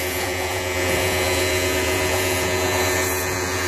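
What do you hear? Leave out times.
Electric pressure washer's motor and pump running steadily as it sprays.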